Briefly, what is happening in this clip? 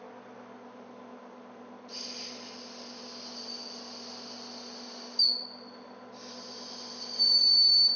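Metal lathe running with a steady gearbox and motor hum while a boring bar cuts a chamfer in a sprocket bore. The cutting tool squeals high-pitched.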